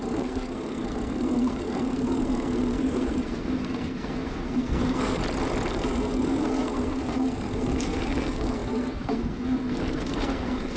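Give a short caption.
Mountain bike rolling along a packed-dirt forest track: a steady hum with hiss, rising and falling a little with the ride, with a few sharp clicks along the way.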